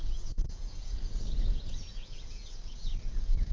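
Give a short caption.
Wind buffeting the camera's microphone.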